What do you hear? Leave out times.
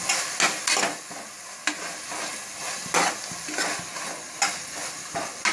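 Metal spoon stirring and scraping an onion-tomato masala frying in a pressure cooker, with irregular clinks and scrapes against the pan over a steady sizzle.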